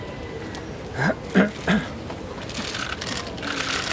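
King penguin giving three short, loud calls in quick succession, each bending in pitch, followed by a rising wash of noise near the end.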